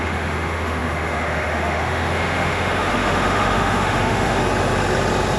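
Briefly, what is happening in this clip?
LS compact tractor's diesel engine running steadily under load, with a steady high whine over it, while the front-loader grapple carries a saw log.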